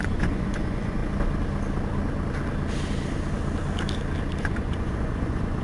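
Mercedes-Benz Citaro city bus engine running at a steady, unchanging speed as a low drone, with a few light clicks over it.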